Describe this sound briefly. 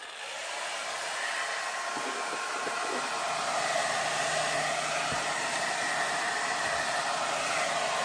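Handheld hair dryer switched on with a click.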